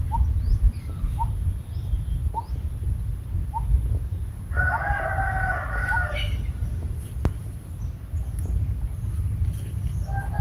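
A rooster crowing faintly: one drawn-out crow of about a second and a half about four and a half seconds in, with another starting near the end. Before it, faint short bird chirps repeat about once every second.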